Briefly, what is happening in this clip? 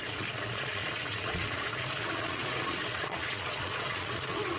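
Chicken feet and lemongrass frying in hot oil in a pan.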